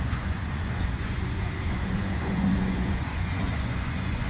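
Freight train of hopper wagons rolling past with a steady low rumble, and a brief low hum about two seconds in.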